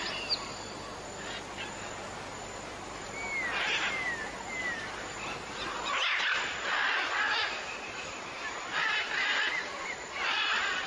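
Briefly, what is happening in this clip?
Birds calling and chirping outdoors.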